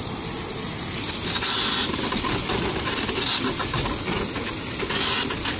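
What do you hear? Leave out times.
Marble quarry machinery running: a steady hiss with irregular knocks and clanks throughout.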